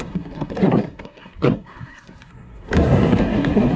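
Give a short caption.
Plastic kayak being handled and set down.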